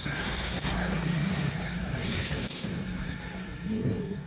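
Stick (arc) welding on square steel tubing: the arc crackles and sizzles in two short bursts, one at the start and another about two seconds in, over a steady low hum.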